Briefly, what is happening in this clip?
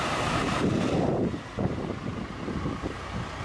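A farm tractor's diesel engine working as it hauls a fishing boat up the beach, its low hum stepping up and down, over the wash of breaking surf.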